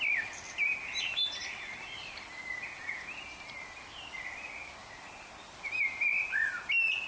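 A songbird singing in short warbling phrases of quick, gliding chirps, falling quieter in the middle and starting up again loudly near the end.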